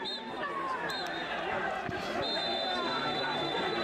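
Several voices of football players and onlookers shouting and talking over one another. There is a sharp knock about halfway through, and a steady high-pitched tone comes in shortly after and holds to the end.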